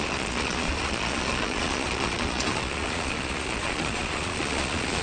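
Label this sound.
rain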